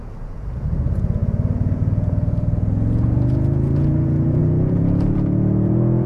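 Toyota Tundra TRD Pro's 3.4-litre twin-turbo V6 accelerating, heard from inside the cab through its dual exhaust. The engine swells about half a second in and its note climbs steadily in pitch as the truck picks up speed.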